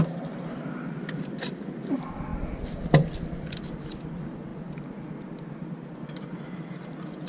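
Screws clinking and rattling as a hand rummages in a small metal bowl of them, a handful of sharp metallic clicks with the loudest about three seconds in.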